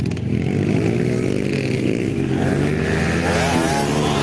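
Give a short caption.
Several motocross dirt bikes running hard around a dirt track, their engines revving up and dropping back again and again as the riders accelerate over the jumps, the overlapping engine notes rising and falling.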